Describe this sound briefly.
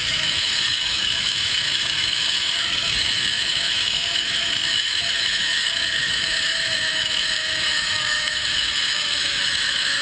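Zip line trolley pulleys running along the steel cable with a steady whine, over wind rushing on the microphone.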